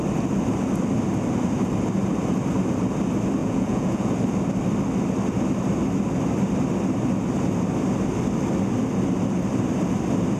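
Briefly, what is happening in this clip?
Steady cabin noise inside a Boeing 747-8 Intercontinental on final approach: a low, even rumble of airflow and engines.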